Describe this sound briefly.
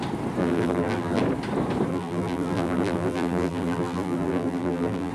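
Heavy diesel machinery running steadily.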